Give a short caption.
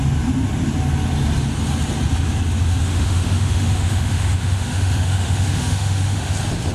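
Local passenger train running on the rails, heard through an open coach window: a steady, loud low rumble of wheels and coach.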